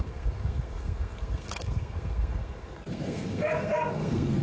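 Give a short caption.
Water splashing and the rustle of a landing net being handled in a creek.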